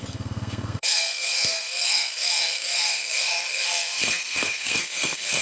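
Angle grinder with an abrasive disc grinding a hand-forged steel knife blade made from a tractor disc, a steady high whine over a harsh grinding hiss that swells and eases as the disc is worked along the blade. Before it starts, about a second of a low, fast-pulsing hum.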